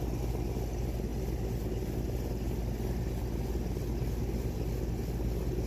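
Heat Controller residential AC condensing unit running: compressor and condenser fan motor making a steady low hum under the rush of fan air. The unit is running normally on a newly fitted dual run capacitor that replaced a shot one.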